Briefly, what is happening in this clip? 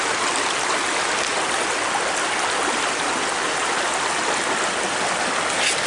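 A shallow river running over rocks: a steady rush of flowing water.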